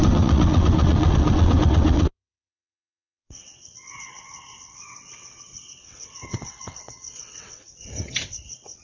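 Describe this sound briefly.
A motorcycle engine runs steadily.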